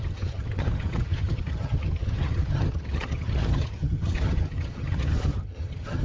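Mountain bike descending a dirt trail at speed: wind buffeting the microphone and tyres rumbling over the ground. The bike rattles with frequent clicks and knocks over bumps. It goes briefly quieter about five and a half seconds in.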